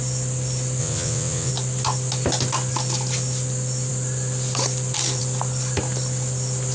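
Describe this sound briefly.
Crickets chirping steadily over a low steady hum.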